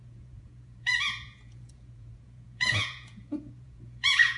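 Pit bull-type dog giving three short, high-pitched whines, about a second and a half apart, over a low steady hum.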